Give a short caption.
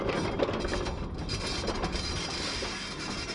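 JCB excavator's diesel engine running close by, with repeated metallic clanks and rattles over the steady engine noise.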